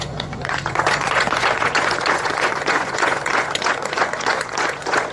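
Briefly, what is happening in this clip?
A crowd of cadets applauding in a standing ovation.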